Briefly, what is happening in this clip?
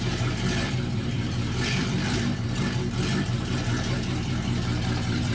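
Old truck's engine running and being revved while it is put through the gears, checked for a knock that the owners fear is a broken connecting rod.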